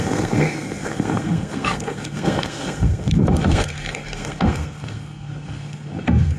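Scattered knocks and thumps over a faint steady low hum, the loudest thump near the end.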